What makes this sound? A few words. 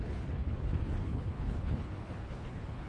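ocean waves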